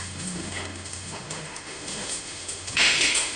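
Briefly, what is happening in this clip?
A dog making low, short vocal sounds while it goes after a dragonfly, with two sharp knocks.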